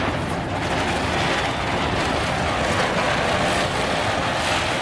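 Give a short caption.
A large Cock brand 70 cm ground chakkar (ground-spinner firework) spinning on concrete while its charge burns: a steady, loud rushing hiss of spraying sparks that swells and dips.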